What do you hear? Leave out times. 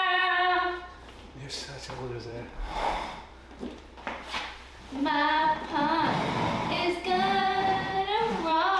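Two people's voices talking and singing-like vocalising, indistinct, with scattered short taps and claps.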